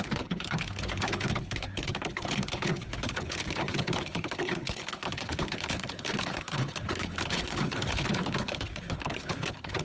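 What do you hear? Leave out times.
Hailstones about an inch across and rain hitting a car's roof and windshield, heard from inside the cabin: a dense, continuous clatter of hits.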